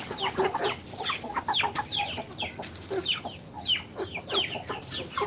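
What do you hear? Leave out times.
A flock of young Aseel chickens clucking and peeping as they feed.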